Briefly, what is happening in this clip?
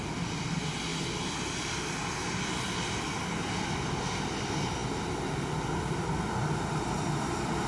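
Airbus A320 airliner's jet engines running loud as it moves along the runway.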